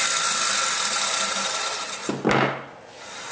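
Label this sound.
circular saw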